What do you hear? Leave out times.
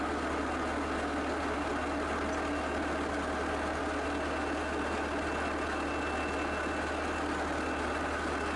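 Skid steer's engine running steadily at a constant speed.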